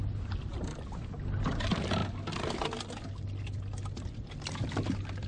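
Water splashing and sloshing around a plastic kayak, with scattered knocks and rustles from gear and bait fish being handled on the deck.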